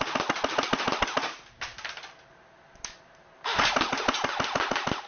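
JLS SCAR-L electric airsoft rifle (AEG) firing on full auto in bursts at about seven shots a second, a low rate of fire for an AEG. A long burst is followed by a few short ones, then a second long burst.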